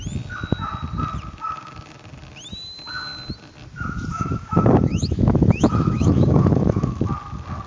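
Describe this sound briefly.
Shepherd's whistle commands directing a working sheepdog.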